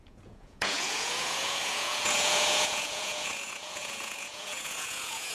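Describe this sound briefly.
Night insects chirp briefly and fade out.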